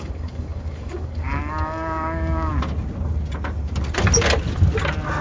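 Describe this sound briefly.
Cattle mooing.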